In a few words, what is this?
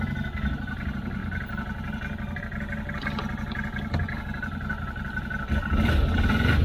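ATV engine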